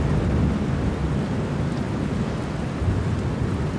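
Steady hiss of rain with low rumbling underneath.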